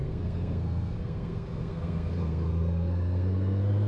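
2018 Honda Gold Wing's flat-six engine running under way, with a brief dip in level about one and a half seconds in. After it the engine note climbs steadily as the bike accelerates through a gear on its dual-clutch transmission.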